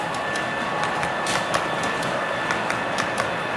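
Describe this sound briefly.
Model train wagons rolling past on the track.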